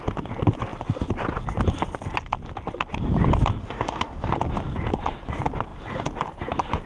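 Hooves of a ridden horse clip-clopping on a stony dirt trail at a brisk pace, heard from the saddle. A low rumble runs under the hoofbeats and swells louder about three and a half seconds in.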